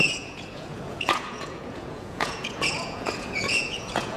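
Badminton rally: sharp cracks of rackets striking the shuttlecock, roughly one a second, mixed with short high-pitched squeaks of court shoes on the playing mat.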